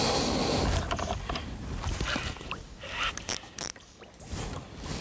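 Fishing reel working against a hooked tarpon that is fighting hard: the reel's gears and drag ratchet click irregularly. A sudden burst of noise opens the sound.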